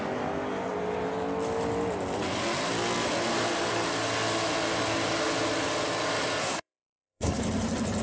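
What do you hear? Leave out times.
Drag cars' engines: a pair launches hard and accelerates away at full throttle.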